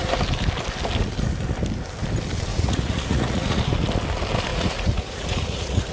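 Wind rushing and buffeting over an action camera's microphone on a moving mountain bike, with the rumble of knobby tyres rolling over gravel and dirt trail.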